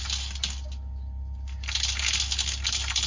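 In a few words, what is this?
ice chips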